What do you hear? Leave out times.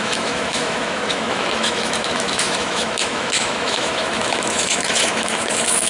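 Small cardboard Sonny Angel blind box being pulled open by hand and the wrapped figure inside handled.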